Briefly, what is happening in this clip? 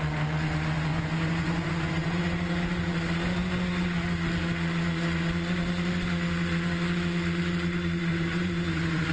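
Tricopter's three electric motors and propellers heard from the onboard camera.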